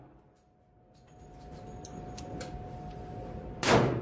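A single gunshot from a Heritage Barkeep single-action revolver, a sharp crack near the end with a short ringing tail in the enclosed range booth. A few faint clicks come before it.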